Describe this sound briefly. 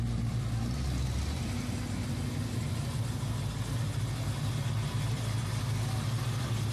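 Muscle car engine idling low and steady.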